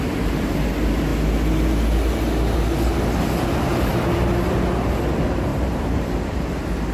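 Steady low rumble of vehicle and traffic noise, with no sudden events.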